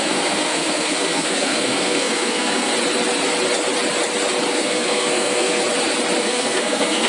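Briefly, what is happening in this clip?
Steady, loud machine noise from a running CPP cast film extrusion line, a constant hiss with a faint steady hum underneath.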